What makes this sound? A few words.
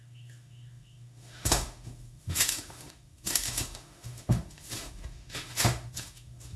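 paper rustling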